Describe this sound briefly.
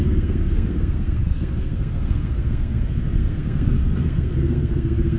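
Roadway traffic rumbling steadily.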